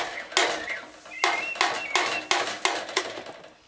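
Claw hammer repeatedly bashing a sheet-metal panel, two to three blows a second, each blow clanging with a short metallic ring.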